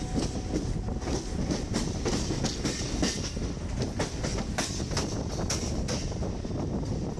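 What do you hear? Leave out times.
Mumbai suburban electric local train running along the track, heard from its open doorway: a steady rumble of wheels on rail with frequent rapid clicks over the rail joints and a thin high wheel squeal that comes and goes.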